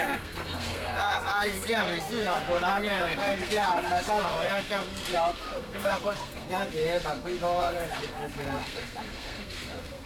Liyu (Carp) Mountain Park, Taitung - in the Park
Dialogue among the elderly, Singing sound, Old man playing chess, Binaural recordings, Zoom H4n+ Soundman OKM II ( SoundMap2014016 -6)